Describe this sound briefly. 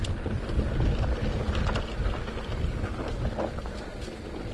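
Mountain bike riding down a dry dirt trail: tyres running over the ground and the bike rattling and clattering over bumps.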